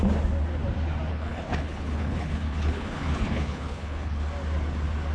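Outboard motors of a catamaran fishing boat running with a steady low drone, and a thump about a quarter second in.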